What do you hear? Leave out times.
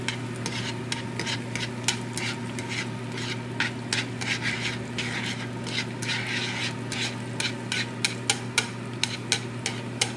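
Wooden chopsticks tapping and scraping quickly against a ceramic-coated frying pan as egg and onion are stirred over a light sizzle.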